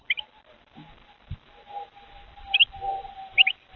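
A bird chirping: three short, high double chirps, one early, one near three seconds and one just after. A soft knock comes in between, and a steady faint tone sets in about halfway through and holds.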